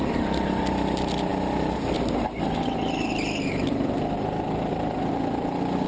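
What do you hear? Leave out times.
Go-kart engine running hard under the driver, its pitch dipping and climbing again several times as the kart slows and accelerates round the track.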